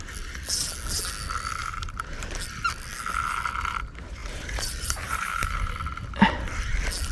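Spinning fishing reel being cranked in bursts while fighting a hooked fish, a whirring that starts and stops several times. A loud low rumble comes in near the end.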